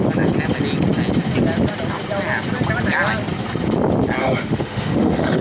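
Men's voices talking and calling out over a steady low rumble.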